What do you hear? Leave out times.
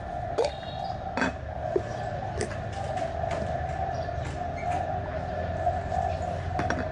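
Scattered sharp clicks and taps of a plastic box and glass jars being handled.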